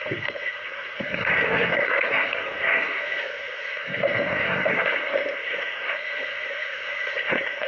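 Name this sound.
scuba bubbles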